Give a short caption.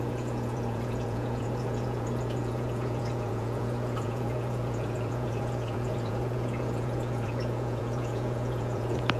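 Aquarium filter running.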